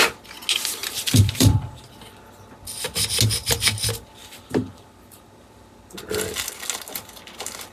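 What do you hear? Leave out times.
Wire brush scrubbing the metal of an AR-15 lower receiver in bursts to clear out carbon, broken by a few sharp metallic clicks and knocks as the parts are handled.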